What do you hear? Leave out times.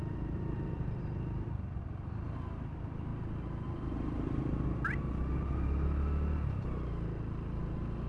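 Small motorcycle's engine running steadily as it is ridden along a wet road. Several short, high, rising chirps cut in over it now and then.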